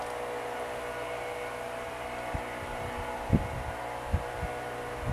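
Honeybees buzzing around the hive, a steady hum with several pitches held together. A few low thumps come in the second half, and the buzz falls off just before the end.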